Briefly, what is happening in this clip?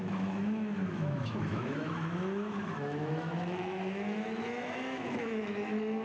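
Peugeot 106 rally car's four-cylinder engine revving hard, its pitch climbing and falling again and again as the car accelerates, lifts off and changes gear through a tight section.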